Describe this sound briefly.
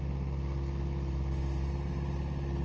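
New Holland skid-steer loader's engine running steadily as the loader maneuvers and lifts a log.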